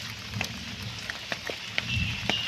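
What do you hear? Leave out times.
Rain falling on wet ground and foliage.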